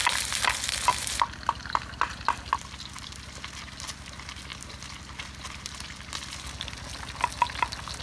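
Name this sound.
mortar and pestle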